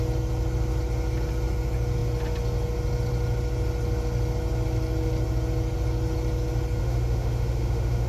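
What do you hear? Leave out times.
Case IH 2188 Axial-Flow combine running under load, heard from inside the cab: a steady engine and machinery drone with a steady whine, while the unloading auger pours shelled corn into a semi trailer.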